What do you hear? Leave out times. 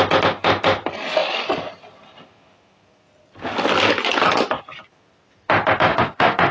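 Small plastic toy kitchen pieces being handled and set down.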